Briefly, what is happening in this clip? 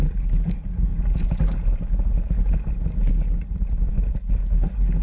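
Mountain bike descending a snowy trail, heard through an action camera's microphone: a loud, steady rumble of wind buffeting and tyre and trail noise, with scattered clicks and rattles.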